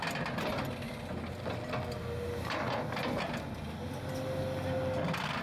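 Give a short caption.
Deere 650D excavator's diesel engine running under load while its ripper shank tears through rock, with repeated cracks, knocks and scrapes of rock breaking and grinding against the steel.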